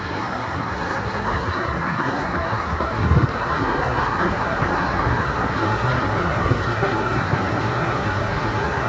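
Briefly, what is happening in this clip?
Scania R560 truck's V8 diesel engine idling steadily.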